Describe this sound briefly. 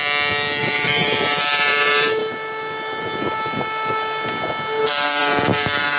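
Industrial jointer starting up, its cutterhead spinning up to a steady whine.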